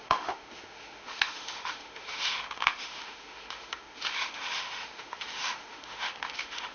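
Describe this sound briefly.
Hands mixing and squeezing fishing-bait worms with gravel and gum arabic glue in a plastic bait box: irregular crunching and rustling of the gritty mix.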